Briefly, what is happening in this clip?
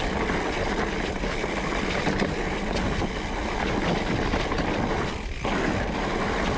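Specialized Turbo Levo electric mountain bike being ridden along a dirt trail: steady rushing and rolling noise with rattling from the bike.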